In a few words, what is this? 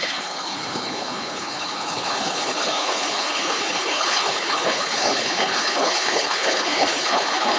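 steam locomotive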